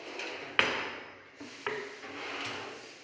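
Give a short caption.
Modular kitchen drawers and a pull-out stainless-steel wire basket being slid open and shut: sliding runs broken by several sharp knocks as they close.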